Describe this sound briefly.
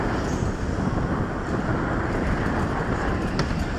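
Go-kart driving at speed on an indoor concrete track, heard from onboard: a steady rushing noise of the motor, tyres and wind, with a couple of sharp clicks.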